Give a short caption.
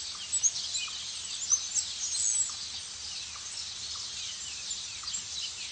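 A chorus of many small songbirds chirping and twittering in woodland.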